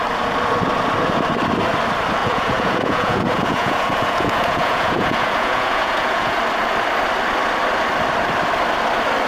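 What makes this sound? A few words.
ambience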